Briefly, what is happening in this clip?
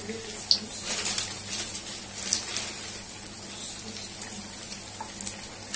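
Knife cutting through slices of bread against a steel bowl: scattered faint clicks and scrapes over a steady low hum.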